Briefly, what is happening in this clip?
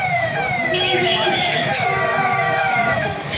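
Emergency vehicle siren in a fast yelp.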